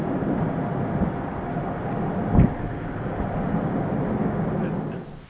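Vehicle driving slowly along a paved road: steady engine and tyre noise, with a single bump about two and a half seconds in. The sound fades out just before the end.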